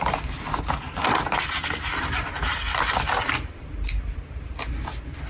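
Paper sticker sheet rustling as a planner sticker is peeled off its backing, in a few short papery crackles and scrapes.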